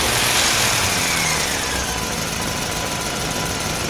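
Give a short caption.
A truck driving through a parking structure, its engine running with a steady low rumble.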